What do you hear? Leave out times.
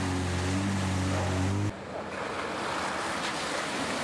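A Lada Niva's engine held at high, steady revs as it churns through deep mud.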